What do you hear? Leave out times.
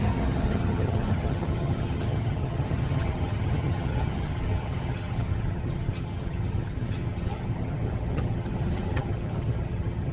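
Steady low rumble of a car driving at highway speed, engine and tyre-on-road noise.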